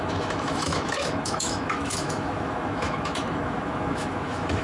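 Light clicks and knocks of small items being set down and handled on a hard surface, about eight scattered strikes, the loudest just after a second in and one more near the end.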